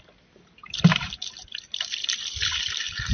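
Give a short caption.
Water splashing and trickling in uneven spurts.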